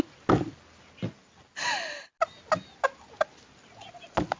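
A woman's breathless laughter: short gasping and wheezing bursts at uneven spacing, with a brief hiss about two seconds in.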